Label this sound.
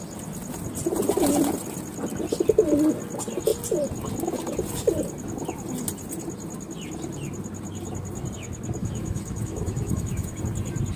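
pigeon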